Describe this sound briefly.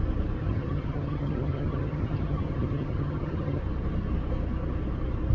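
A vehicle engine idling steadily, a low rumble with a few brief louder low bumps.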